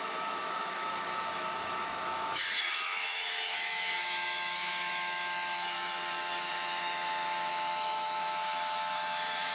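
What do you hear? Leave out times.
Raimondi Bulldog bullnose machine, its 1-1/2 hp belt-driven motor starting up with a steady whine.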